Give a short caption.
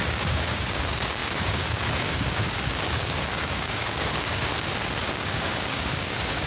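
Freight train of covered hopper cars rolling steadily past: a constant rush of steel wheels on rail, with fine clicking from the wheels throughout.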